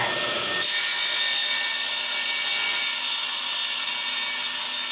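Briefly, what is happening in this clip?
Table saw starting up.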